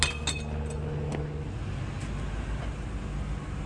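A vehicle engine idling steadily, with a few sharp clinks and knocks in the first second and a half.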